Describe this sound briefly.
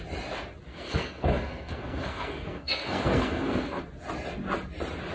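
A folding vinyl panel exercise mat being unfolded and laid down on the floor: rustling and handling noise with a few soft thuds.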